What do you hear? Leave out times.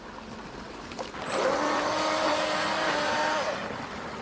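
Atomik Barbwire 17-inch RC boat's electric motor whining steadily as the boat runs on the creek.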